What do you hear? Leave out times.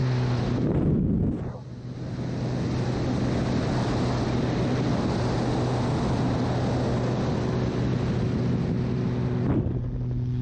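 Single-engine aerobatic plane's propeller and engine running under heavy wind rush.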